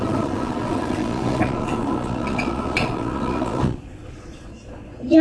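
Instant shrimp noodles being lifted out of broth with a metal fork and spoon: faint wet sounds of noodles and dripping soup, with a few light clicks of the utensils. The sound drops away about three and a half seconds in.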